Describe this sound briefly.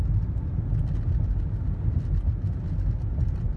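Inside the cabin of a 2006 Chrysler 300 with a 3.5-litre V6.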